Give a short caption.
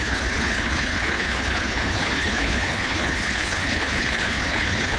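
Shinkansen bullet train passing through the station at speed without stopping.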